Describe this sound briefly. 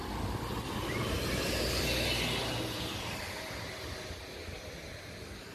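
Road traffic on a busy city street: vehicles passing close by, the noise swelling and fading.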